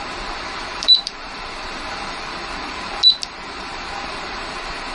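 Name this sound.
autopilot keypad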